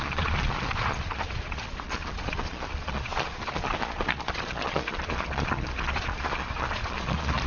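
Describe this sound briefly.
Wind rushing over the bike-mounted camera's microphone as a steel hardtail mountain bike descends fast, its tyres rolling over dry leaves and loose stones and the bike rattling and clattering with many quick knocks throughout.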